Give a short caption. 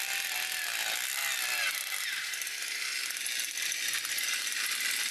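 Hand-held 2.5 hp earth auger's single-cylinder two-stroke petrol engine (49.9 cc) running at high throttle while its 15 cm auger bit bores into dry, hard-crusted field soil. The engine note wavers up and down.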